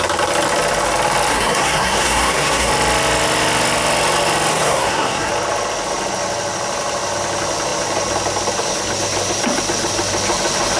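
Jensen Model 70 model steam engine running under steam with a fast, even beat and a hiss of steam. The hiss drops away about five seconds in, and the engine runs on more quietly.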